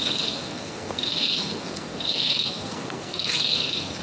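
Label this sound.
animal call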